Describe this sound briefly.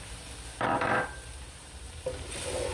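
Mutton mince with carrots frying in an aluminium pot with a steady sizzle.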